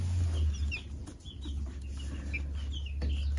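Meat-bird (broiler) chicks in a brooder peeping, many short high chirps scattered throughout, over a low steady hum.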